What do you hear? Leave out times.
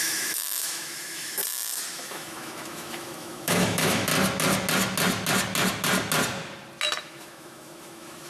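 A hammer taps the steel arch flare along its clamped edge against the car's rear quarter panel. First come scattered single knocks.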